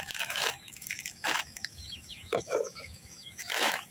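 Small food packet being handled and opened: soft crinkling and scattered small clicks, with one sharp crack about two and a half seconds in.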